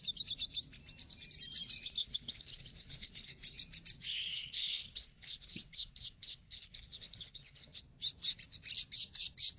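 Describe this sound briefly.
Caged male sunbird (sogon) singing a fast, harsh, rasping twitter high in pitch, in long rapid-fire runs with only brief breaks.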